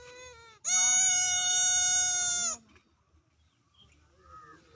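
A puppy crying: a short, fainter whimper that falls in pitch, then one loud, high-pitched cry held steady for about two seconds, then a faint whimper near the end.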